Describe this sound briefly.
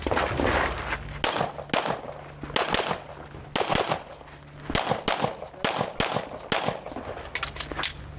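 Pistol shots fired rapidly, mostly in quick pairs and short strings, with brief pauses between groups as a competitor shoots through a timed practical-shooting stage.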